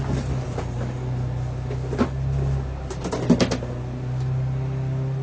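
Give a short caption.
Metal engine parts being handled and knocked together.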